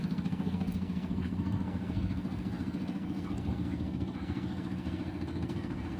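Motorboat engine running steadily at an even pitch, gradually getting quieter.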